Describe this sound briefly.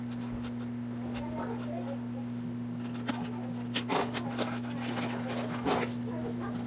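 Small scissors snipping EVA craft foam: a few sharp snips.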